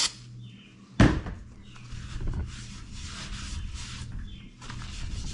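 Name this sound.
aerosol spray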